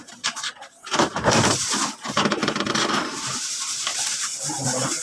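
Handling noises from wiring work with pliers: a few light clicks and one louder knock about a second in, then a steady rustling.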